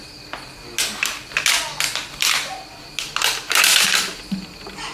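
Clear plastic bag crinkling and rustling in short irregular crackles as a baby monkey paws and grabs at it, busiest about four seconds in.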